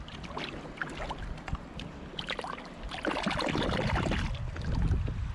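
Shallow river water sloshing and splashing as a hand reaches in and lifts a small pot off the riverbed, louder for about two seconds from three seconds in, with a few light clicks before it.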